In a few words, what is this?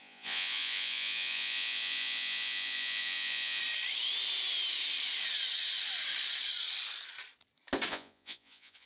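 power drill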